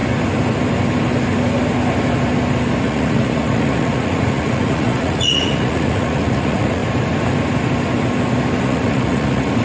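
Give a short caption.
Steady drone of shipboard machinery and ventilation with a constant low hum.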